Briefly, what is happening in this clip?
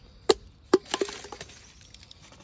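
Zamberlan GTX hiking boots stepping and scuffing on concrete paving, with a few sharp clicks and knocks.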